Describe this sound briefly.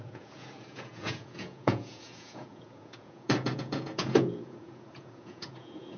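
Metal side panel of a running desktop computer case being fitted and latched shut: a series of irregular knocks, clatters and clicks, over the faint steady hum of the computer's fans.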